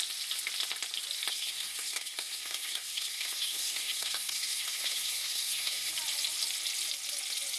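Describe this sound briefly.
Sliced onion and green chilli frying in hot oil in a kadhai: a steady sizzling hiss with many small crackling pops.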